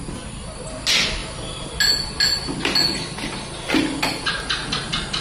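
Sharp knocks and clinks from a PVC-pipe swing frame and its hanging plastic swing as a small monkey climbs down onto the seat. The loudest knock comes about half a second in, then several more with a short ringing clink, ending in a quick string of fainter ticks that die away.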